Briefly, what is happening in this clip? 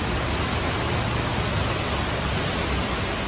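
Steady rain falling, an even hiss.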